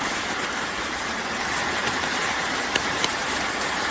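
Swollen floodwater rushing past in a steady, even noise, with two small clicks about three seconds in.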